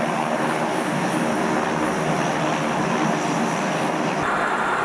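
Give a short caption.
Jet aircraft engines running on an airfield flight line.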